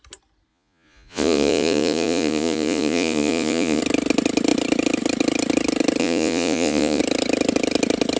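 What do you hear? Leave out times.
A brand-new RCGF 40cc twin-cylinder petrol model-aircraft engine is hand-flipped by its propeller.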